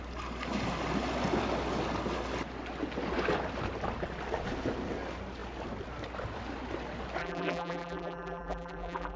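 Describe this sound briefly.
Small sea waves lapping and splashing against shoreline rocks, in uneven surges that rise and fall, with a steady low hum underneath.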